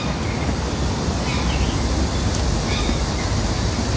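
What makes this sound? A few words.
bird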